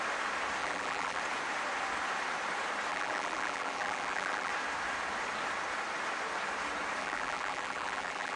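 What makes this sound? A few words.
audience applause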